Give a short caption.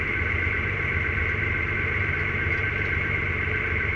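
New Holland T6050 tractor engine running steadily as it pulls a plough.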